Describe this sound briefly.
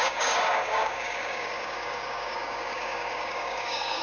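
Benchtop belt-and-disc sander running steadily while a wooden spatula is pressed against the moving sanding belt, the wood rasping on the abrasive as it is taken down.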